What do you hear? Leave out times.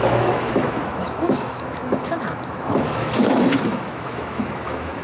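Outdoor street ambience.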